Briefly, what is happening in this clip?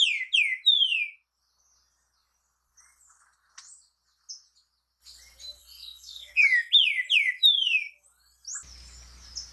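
Green-winged saltator singing.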